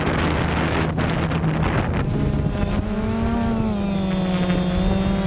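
DJI Phantom quadcopter's motors and propellers whirring, heard from the camera on the drone, with wind noise on the microphone. About two seconds in, a steady pitched hum comes through, rising a little in pitch and then settling lower as the motor speed changes.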